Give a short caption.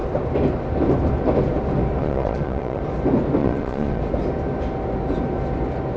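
Nankai 30000 series electric train running at speed, heard from the cab: a traction-motor whine rises slowly in pitch as the train accelerates.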